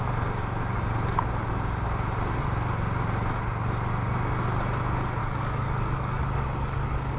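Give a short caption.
Yamaha MT-03's 321 cc parallel-twin engine running at a steady, unchanging speed while the motorcycle rolls along a dirt road, with rushing wind and road noise underneath.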